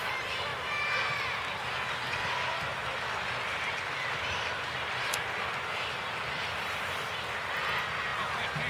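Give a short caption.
Crowd chatter from spectators at a football game, many voices overlapping.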